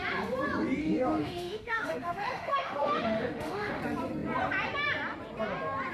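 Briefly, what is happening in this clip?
A crowd of children chattering and calling out over one another, many high voices at once with no single speaker standing out.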